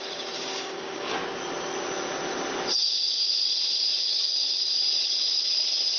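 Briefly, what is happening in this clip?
Hwacheon Hi-TECH 230AL CNC lathe cutting a titanium bolt. A steady machine hum runs under short, pitched whines of the tool in the metal during drilling and chamfering.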